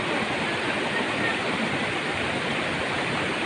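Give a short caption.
Waterfall pouring over a rock ledge into a pool: a steady, unbroken rush of falling water.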